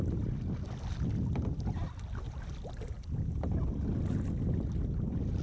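Wind buffeting the microphone with a steady low rumble, over the splashes and drips of double-bladed kayak paddles dipping into lake water on several strokes.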